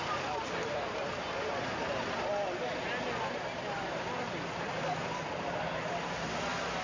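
A crowd of spectators chattering close by, over the low, steady running of slow-moving military vehicle engines, including an old army jeep's, as they pass.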